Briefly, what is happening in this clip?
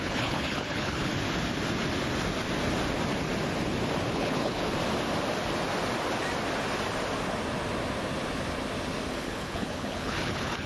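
Ocean surf.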